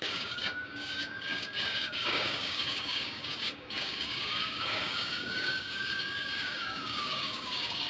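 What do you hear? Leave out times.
Arc welding overhead: the arc crackles and hisses steadily.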